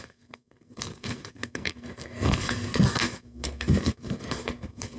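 A sheet of paper being folded and creased by hand: irregular rustling and crisp crackles as it is pressed flat. There is a short pause near the start.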